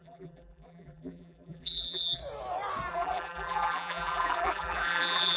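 A referee's whistle sounds one short, sharp blast about one and a half seconds in. A crowd at once breaks into shouting and cheering that grows louder, and a second, longer whistle blast comes near the end as the cheering peaks.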